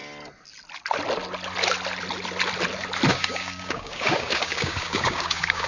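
Hooked redfish thrashing at the surface beside the boat as it is netted. From about half a second in, a dense run of quick splashes and sloshing water goes on over a steady low hum.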